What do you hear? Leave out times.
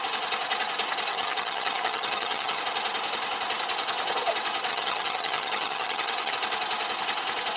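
Tractor engine running steadily.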